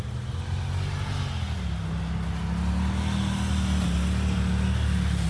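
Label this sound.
vehicle engine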